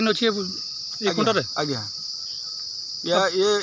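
A steady, high-pitched insect chorus runs without a break beneath a man's speech.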